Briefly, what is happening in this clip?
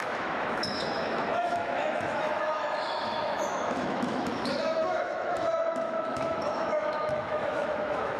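Basketball dribbled on a hardwood gym floor during a game, with repeated bounces ringing in a large, echoing gym. Indistinct voices run underneath.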